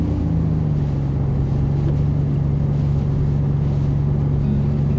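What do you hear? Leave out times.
Inside a car driving on a snow-covered road: a steady low engine hum over road noise.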